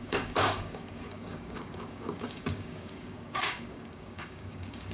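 Light clicks and taps of a precision screwdriver working a tiny screw on a phone's motherboard, with two sharper clicks in the first second and a short scrape about three and a half seconds in.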